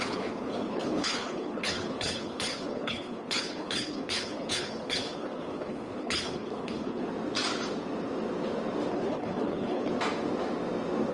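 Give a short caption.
A steady roar of shop machinery with scattered sharp metallic clanks.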